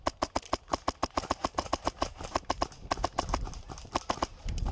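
Airsoft rifle firing a rapid string of sharp shots, about seven a second with a few short breaks. Near the end the shots stop and a low rustling noise follows.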